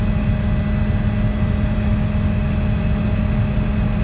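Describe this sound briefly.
Hughes 500D helicopter in steady flight: its turboshaft engine and rotors make a loud, unchanging drone with a strong low hum and several steady high whines over a low rumble.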